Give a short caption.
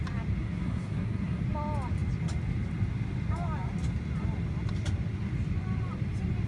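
Steady low rumble of an airliner cabin while the plane stands parked at the gate.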